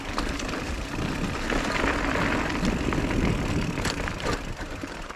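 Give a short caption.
Mountain bike riding down a dirt trail: tyres running over dirt and leaves, with frequent rattles and clicks from the bike over bumps and a deep wind rumble on the microphone.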